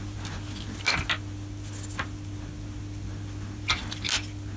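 Light clicks of small wooden parts being handled and set down on a wooden workbench: two pairs of clicks about three seconds apart, over a faint steady hum.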